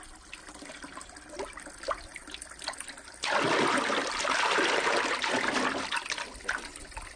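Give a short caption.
Water from a stone fountain's two spouts trickling and splashing into the stone trough below.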